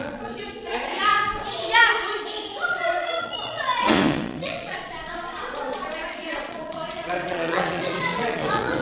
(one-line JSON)
{"title": "Wyspa Sobieszewska, Gdańsk, Poland - Warsztaty w szkole", "date": "2015-10-01 08:44:00", "latitude": "54.34", "longitude": "18.91", "altitude": "2", "timezone": "Europe/Warsaw"}